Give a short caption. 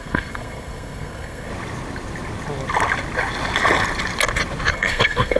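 Sea water sloshing and splashing against a camera bobbing at the surface.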